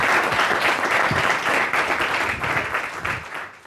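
Audience applauding: a dense run of hand claps that fades out near the end.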